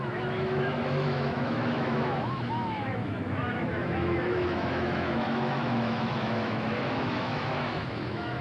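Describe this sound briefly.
A pack of dirt-track stock cars running laps on the oval, several engines going at once in a steady, continuous sound whose pitch shifts as the cars pass.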